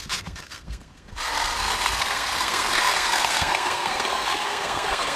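A cordless hedge trimmer runs steadily as it cuts through a shrub, its motor and reciprocating blades making an even, buzzing whine. It comes in abruptly about a second in, after a moment of faint rustling and clicks.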